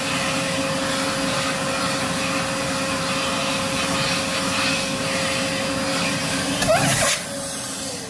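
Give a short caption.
Barber's ceiling-mounted hair-suction machine, a vacuum drawing cut hair up a hose through a brush nozzle, runs steadily with a rushing sound and a steady whine.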